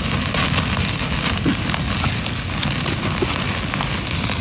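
Chicken pieces sizzling on a wire mesh grill over an open wood fire, with the fire crackling in frequent sharp pops, one louder pop about half a second in.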